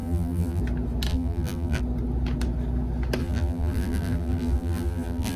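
Light, irregular clicks and ticks, about two or three a second, as a metal spoon is drawn through wet acrylic paint and touches the canvas beneath, over a steady low hum.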